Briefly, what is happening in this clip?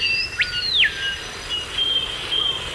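Forest ambience.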